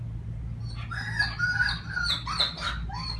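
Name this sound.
dog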